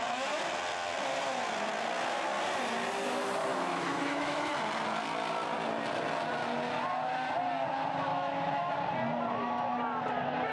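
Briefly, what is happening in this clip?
Turbocharged V6 GMC Syclone pickup making a drag-strip pass at full throttle, alongside a car in the other lane.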